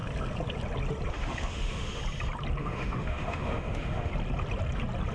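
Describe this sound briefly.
Underwater water and bubble noise.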